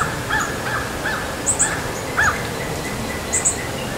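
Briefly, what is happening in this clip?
Outdoor birds calling around a backyard feeder.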